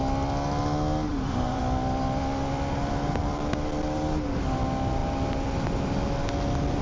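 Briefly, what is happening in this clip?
Bajaj Pulsar NS200's single-cylinder engine accelerating through the gears. Its pitch climbs.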